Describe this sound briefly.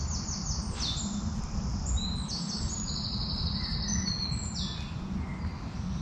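Woodland birds singing.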